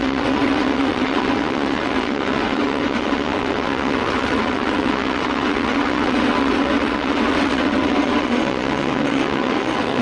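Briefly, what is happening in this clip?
Inside a VMZ-100 trolleybus under way: a steady low hum over road and body rattle noise.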